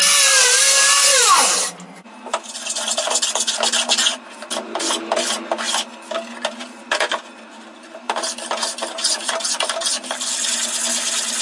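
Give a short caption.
Small angle grinder fitted with a sanding pad, sanding a pine tabletop.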